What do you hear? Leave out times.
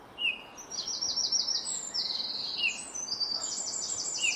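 Woodland songbirds singing.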